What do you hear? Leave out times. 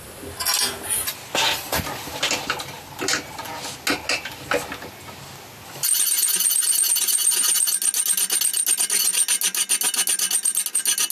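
Small metal lathe running with a steel tube spinning in its chuck while abrasive cloth is held against it.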